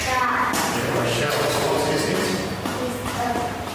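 Speech: a voice talking too quietly to be made out, with one sharp tap about half a second in.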